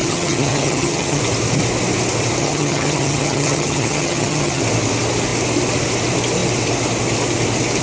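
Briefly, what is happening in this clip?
Steady trickling and bubbling water in a holding tub over the low, steady hum of a pump.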